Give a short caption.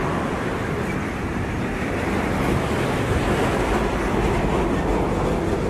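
Background road-traffic rumble.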